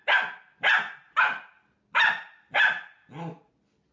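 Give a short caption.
Three-month-old Australian Shepherd puppy barking in quick runs of short, sharp barks.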